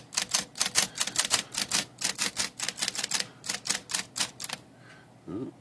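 Mid-1960s Smith Corona electric typewriter's typebars striking in quick succession, about five a second, as the keys are run through one by one under power to test them. The strikes stop about five seconds in, at a typebar that the repairer thinks is binding on its linkage.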